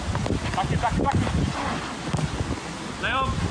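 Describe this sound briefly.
Handball play: scattered sharp thuds of the ball and running feet on artificial turf.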